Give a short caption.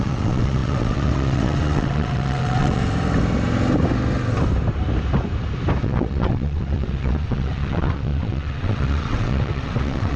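Kawasaki VN2000 V-twin motorcycle engine running steadily on the move, with wind rushing over the microphone.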